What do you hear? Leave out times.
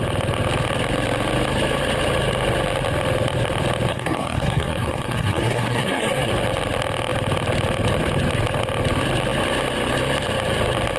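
Supermoto motorcycle engine heard from a camera mounted on the bike, running continuously with the revs rising and falling as it rides along a trail.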